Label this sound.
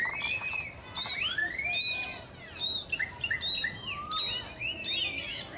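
animal calls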